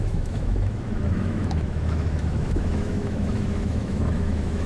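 Four-wheel-drive vehicle's engine running steadily, with tyre and body noise, heard from inside the cab as it drives over a rough bush track; a few light knocks and rattles.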